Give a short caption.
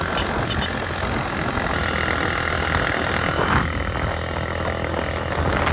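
Motorcycle engine running under way with steady rushing road noise.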